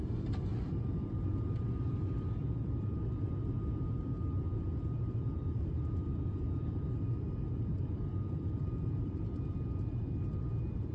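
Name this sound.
jet engine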